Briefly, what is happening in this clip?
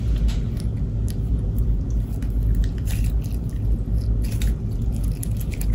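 Clear slime mixed with lipstick being squeezed and kneaded by hand: a continuous stream of irregular sticky clicks and squelches.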